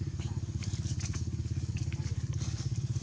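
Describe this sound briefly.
Leaves rustling and crackling in short bursts as macaques climb and tug on a leafy hanging branch.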